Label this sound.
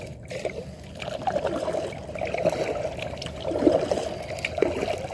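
kayak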